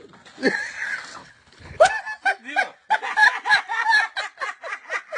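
People laughing hard, in quick repeated bursts from about two seconds in, after a loud vocal cry about a second in.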